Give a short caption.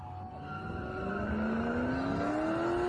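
A car doing donuts, its engine revving hard with the tyres squealing.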